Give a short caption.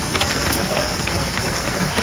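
Many runners' shoes striking a paved path as a pack of racers passes close by: a dense, irregular patter of overlapping footfalls, mixed with people talking.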